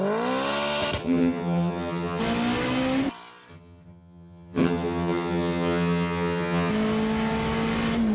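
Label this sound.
car engine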